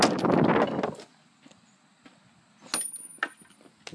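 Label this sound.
drill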